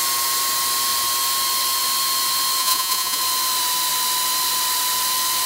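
Geprc Cinelog35 ducted FPV drone's motors and propellers whining at a steady pitch over a loud rushing hiss of wind.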